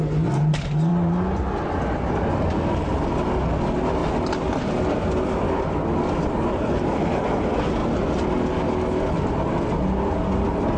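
Car engine rising in pitch over the first second or two, then a steady loud rush of engine and running noise as the car keeps going.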